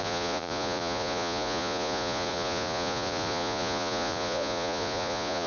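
Waterfall pouring into a pool: a steady rush of falling water.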